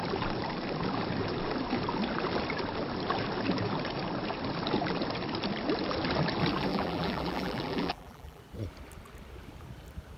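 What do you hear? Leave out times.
Shallow river current running over rocks, a steady rush of water.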